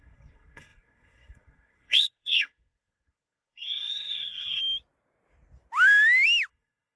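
A herder whistling to a flock of sheep and goats. There are two short rising-and-falling whistles, then a longer held whistle, then one that rises in pitch near the end.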